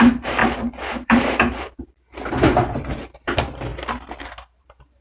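Hands and a small screwdriver working on an opened laptop's chassis: a series of short handling noises with brief pauses, stopping shortly before the end.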